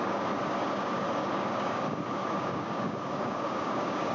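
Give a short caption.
Class 43 HST power car's MTU 16V4000 diesel engine running with a steady whine.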